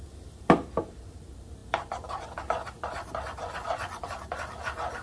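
A utensil knocks twice on a mixing bowl, then gives quick, irregular scraping and tapping as food colour is stirred into the cookie batter.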